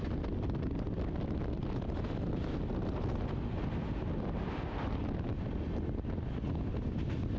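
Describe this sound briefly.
Train running at speed.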